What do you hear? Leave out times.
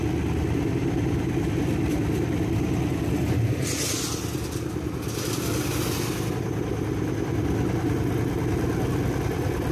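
Engine of a concrete mixer running steadily with a fast, even chug.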